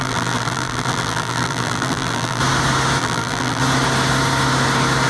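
Rotator wrecker's diesel engine running at a steady speed with a constant low hum, powering the winch as it pulls in the line to the sunken car.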